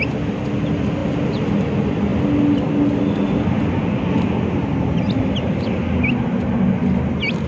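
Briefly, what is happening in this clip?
A steady low engine-like hum runs throughout.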